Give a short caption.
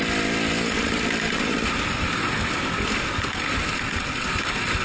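Enduro dirt bike engine ridden on a rough trail, revving up and easing off in short bursts of throttle, with the bike clattering over bumps.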